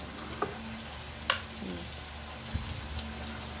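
A metal spoon stirring and scooping through coconut-milk sauce in a glass baking dish, with small ticks and one sharp clink of spoon on glass about one and a half seconds in, over a steady hiss.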